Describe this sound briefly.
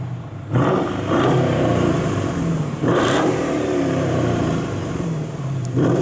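Mercedes S500 (W221) V8 with a tuned, aggressive-sounding exhaust, blipped again and again from idle.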